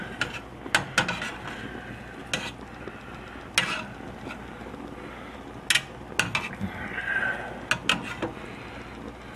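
Metal barbecue tongs clinking and scraping against the inside of a stainless steel stockpot while pieces of venison are turned among steaming vegetables, about ten sharp clinks at irregular intervals.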